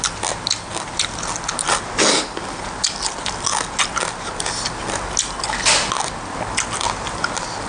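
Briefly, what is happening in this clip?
Close-miked chewing with many sharp crunches scattered through: a person biting fresh pea eggplants off the cluster and eating them raw.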